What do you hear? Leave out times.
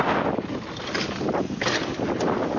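Strong wind buffeting an action camera's microphone while a mountain bike rolls along a dirt trail, with tyre noise and a few sharp clicks of the bike rattling.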